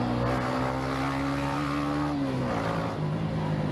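Single-cylinder 150 cc Yamaha motorcycle engine running under throttle with wind rushing past, its revs climbing slowly, then dropping about two and a half seconds in and holding steady at a lower pitch.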